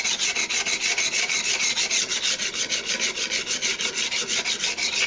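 Steel chip breaker being rubbed on the 300-grit side of a flat sharpening plate in rapid, even short strokes, several a second, giving a steady gritty rasp. The edge is being honed to work off the burr along it.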